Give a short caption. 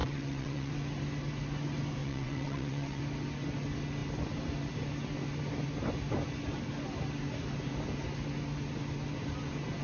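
Speedboat engine running at speed, with wind buffeting the microphone.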